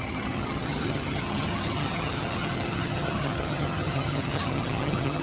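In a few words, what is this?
truck engine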